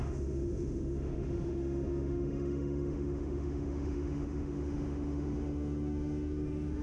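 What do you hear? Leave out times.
BMW R nineT's air/oil-cooled boxer twin running through an Akrapovič full exhaust at a steady highway cruise. The engine note eases up and down slightly, with brief dips a few times, under a steady rush of wind.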